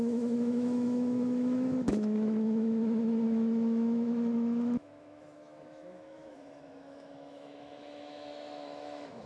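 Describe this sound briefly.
Rally cars on a gravel special stage, engines at full throttle: revs climbing and dropping sharply through gear changes and lift-offs.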